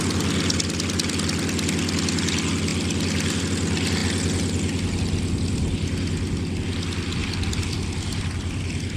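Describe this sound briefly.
Yak-55M aerobatic plane's nine-cylinder M-14P radial engine and propeller running at high power.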